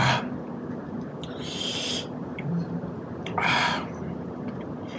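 Close-miked eating sounds: a man eating with his hands, slurping and blowing breathy exhales through his mouth over hot food. A loud one comes right at the start, then two more about two seconds apart, and a faint one near the end.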